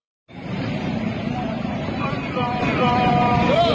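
A man's voice chanting in long, steady held notes, the imam leading the congregational prayer aloud, beginning about two seconds in and ending in a wavering turn of pitch. Under it runs a steady low rumble of street and crowd noise from about half a second in.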